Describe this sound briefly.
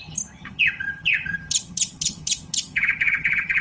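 Thrush nightingale singing.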